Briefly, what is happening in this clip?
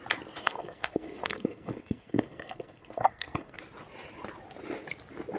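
Two people biting and chewing fried samosas, with many small crunches and mouth clicks.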